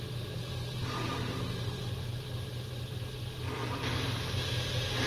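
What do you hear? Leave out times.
Steady low hum with a hiss over it, like a fan or other appliance running in the room.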